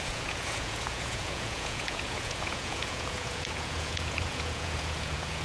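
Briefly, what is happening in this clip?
Steady rain hiss with scattered sharp drops ticking, over a low steady hum.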